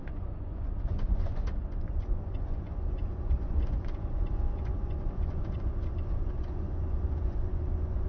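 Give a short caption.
Inside a Volvo semi-truck's cab at highway speed: a steady low rumble of the diesel engine and road noise.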